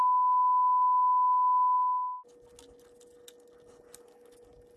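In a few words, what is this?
bleep tone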